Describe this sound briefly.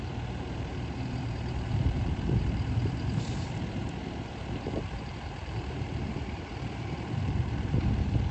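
John Deere 310K backhoe loader's diesel engine running.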